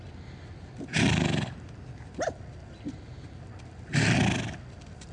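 Horse snorting twice, about three seconds apart: two loud, breathy blasts through the nostrils, each about half a second long, with a brief high squeak between them.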